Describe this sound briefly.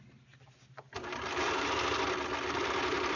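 Bernina 1010 home sewing machine stitching through layered fabric.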